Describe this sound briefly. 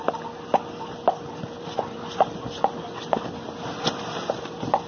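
Border Collie mother licking her newborn puppy.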